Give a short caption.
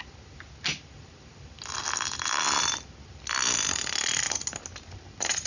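Thick pink filling squeezed out through the cut neck of a rubber balloon onto slime, squelching and spluttering with trapped air in three bursts.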